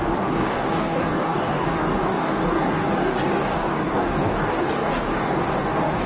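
Steady airliner cabin noise inside a Boeing 777-300ER, an even rush that holds the same level throughout, with a few faint clicks.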